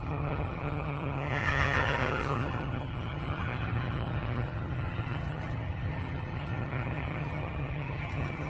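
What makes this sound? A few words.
horse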